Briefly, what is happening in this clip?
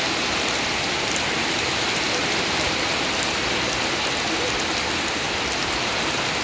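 Steady rain falling on wet grass and a shallow puddle on gravel, an even hiss of drops throughout.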